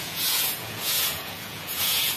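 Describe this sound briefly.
Short handheld grass broom sweeping a dusty dirt floor.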